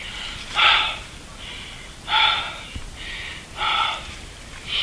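A hiker breathing hard from the exertion of climbing a steep slope: about five heavy, gasping breaths in a steady rhythm, roughly one a second.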